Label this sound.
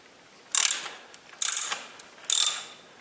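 ratchet wrench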